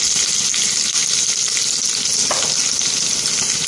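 A tempering of dried red chillies, seeds, green chilli and freshly added crushed garlic frying in hot oil in a small pan, sizzling with a steady hiss and a few faint crackles.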